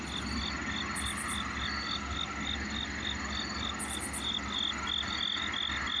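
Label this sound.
insects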